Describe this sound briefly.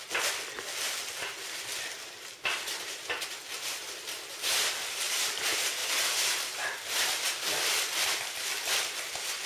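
Plastic bags crinkling and rustling under puppies' paws as they scramble about on them, in irregular crackly bursts.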